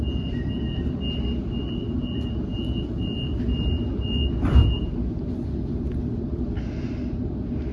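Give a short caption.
Door-closing warning on a Sydney Trains Waratah A set.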